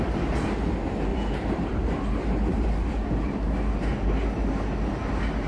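Subway car in motion, heard from inside the car: a steady, loud rumble of the train running on the rails.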